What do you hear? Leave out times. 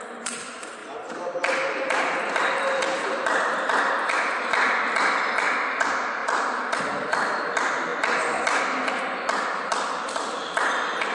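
A table tennis rally.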